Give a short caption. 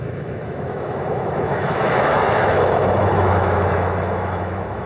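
A car passing close on the highway.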